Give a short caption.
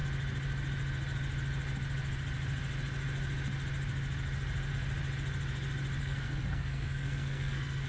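Helicopter engine and rotors droning steadily, heard inside the cabin in flight: a loud, constant low hum with no rise or fall in pitch.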